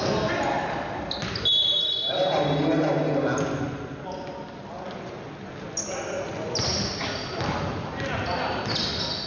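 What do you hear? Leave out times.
A basketball being dribbled and bounced on a wooden gym floor during play, the knocks echoing in a large hall, over indistinct voices of players and spectators.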